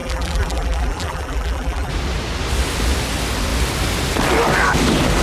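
Steady rushing roar of a cave waterfall: a deep rumble under a hiss of falling water and spray. About four seconds in, a louder burst of sound rises over it for a little over a second.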